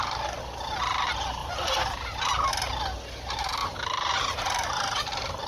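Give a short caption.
A large flock of sandhill cranes calling, their rolling bugle calls overlapping without a break.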